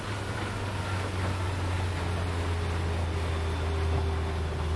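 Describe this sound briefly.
Outboard motor on a small inflatable boat running steadily under way.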